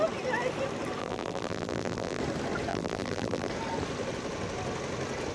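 Steady hubbub of many people talking and calling, with a few raised voices in the first second.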